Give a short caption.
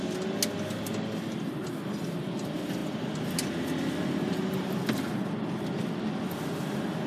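Steady driving noise heard from inside the cab of a VW T5 Transporter van, a drone of engine and tyres on the road.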